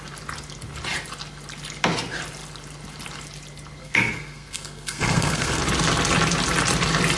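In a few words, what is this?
frying pan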